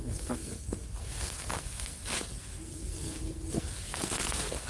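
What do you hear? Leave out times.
Bougainvillea branches and leaves rustling and snapping as a person pushes into the bush and cuts at it: irregular sharp snaps and rustles, some louder than others.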